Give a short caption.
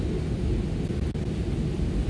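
Steady airliner cabin noise as the plane moves along the ground in heavy rain.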